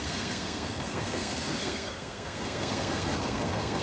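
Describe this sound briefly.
Freight cars of a mixed freight train rolling past at close range: a steady rumble of steel wheels on rail, with repeated clickety-clack as the wheels cross rail joints.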